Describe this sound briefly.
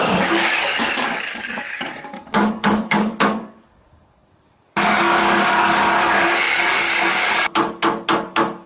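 Reciprocating saw cutting sheet metal around a tractor headlight mount, running steadily in three stretches.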